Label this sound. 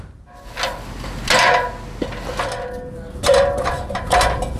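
hammer, ladder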